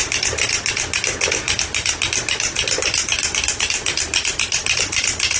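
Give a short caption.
A glass nail polish bottle shaken hard by hand, its mixing ball clicking rapidly inside.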